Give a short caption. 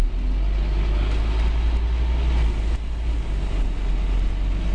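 Scania OmniCity N230UD double-decker bus under way, heard from the upper deck.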